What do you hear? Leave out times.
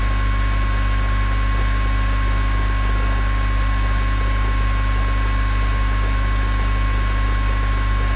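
Steady electrical hum and hiss with a few constant thin tones over it, the line noise of a webcam audio feed; no bird calls or wing sounds stand out.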